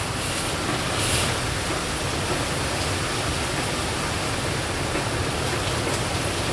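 Steady, even hiss of background noise, with no distinct event standing out.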